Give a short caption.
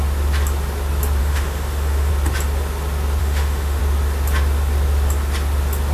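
Computer mouse clicking: about a dozen short, sharp clicks at irregular intervals, over a steady low hum.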